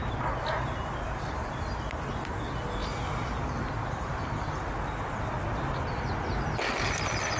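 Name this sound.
model aircraft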